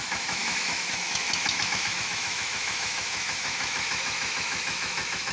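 Tractor's diesel engine running steadily with an even throb while its hydraulics hold the trolley tipped to empty its grain. A short run of sharp clicks comes about one and a half seconds in.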